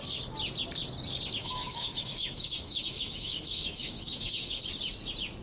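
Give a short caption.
Outdoor chorus of rapid, high-pitched chirping, continuous and dense.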